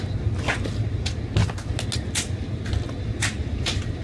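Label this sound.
water bottle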